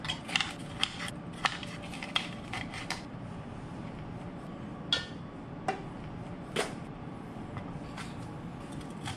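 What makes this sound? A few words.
kitchen knife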